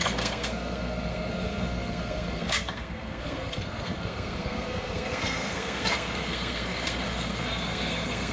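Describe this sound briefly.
Caterpillar C5000 forklift engine running steadily while the hydraulics work the paper roll clamp.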